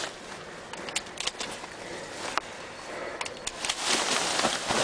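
Rustling and brushing through dense stands of tall cattails, with a few sharp clicks and knocks scattered through it.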